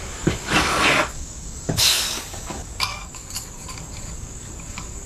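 Steady high-pitched insect chorus trilling, with two short noises about a half and one and a half seconds in.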